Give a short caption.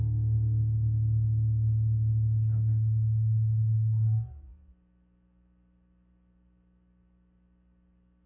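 Electrical mains hum through a sound system.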